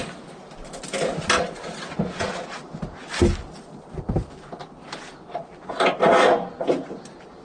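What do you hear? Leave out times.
Scattered knocks, clunks and scrapes of a frozen log being handled on the steel bed of a manual sawmill, its engine not running.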